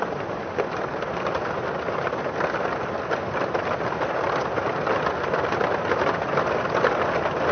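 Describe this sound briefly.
Heavy rain heard from inside a room: a steady, muffled hiss of downpour with faint scattered drop ticks, swelling slowly a little louder.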